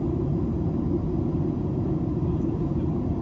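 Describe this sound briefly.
Steady cabin noise of a Boeing 737-800 in flight on its descent: the deep rush of airflow and the drone of its CFM56-7B turbofan engines heard from a seat over the wing.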